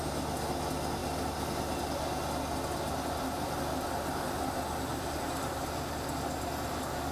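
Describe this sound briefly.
Scania R620's 16-litre V8 diesel running through loud exhaust pipes as the loaded truck drives, a steady deep drone.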